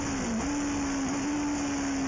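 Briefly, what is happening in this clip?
Motorcycle engine at high revs heard from onboard the bike, on a track lap.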